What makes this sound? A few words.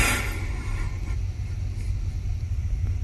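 breath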